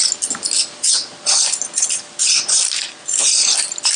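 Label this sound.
vegetable peeler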